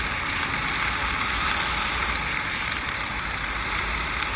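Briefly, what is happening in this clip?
Steady wind rushing over a skydiver's camera microphone during a descent under an open parachute, an even hiss with no breaks.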